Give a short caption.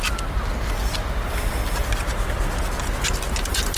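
Metal sand scoop being shaken to sift dry sand.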